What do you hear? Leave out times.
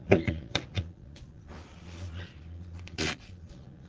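Close handling noises: a handful of sharp plastic clicks and rubbing as a plastic wood-glue bottle is handled and its nozzle cap worked off.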